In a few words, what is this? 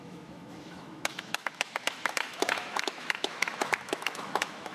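clapping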